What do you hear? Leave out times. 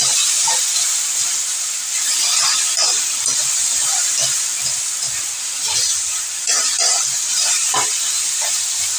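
Sliced bottle gourd sizzling steadily in oil in a hot wok.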